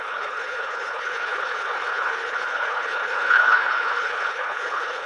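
Receiver static from a Cobra 2000 GTL CB radio hissing through its speaker, with no whine from the newly added cooling fan in it. The hiss swells to its loudest about three seconds in, then eases off.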